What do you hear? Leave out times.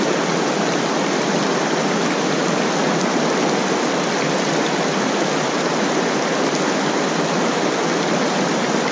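Shallow, rocky mountain creek rushing over stones close to the microphone: a steady, even hiss of flowing water.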